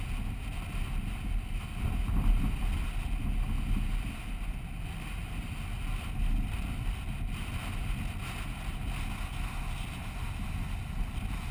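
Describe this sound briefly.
Steady low rumble of wind buffeting the microphone of a camera mounted on a vehicle driving along beach sand, with the vehicle's running noise underneath.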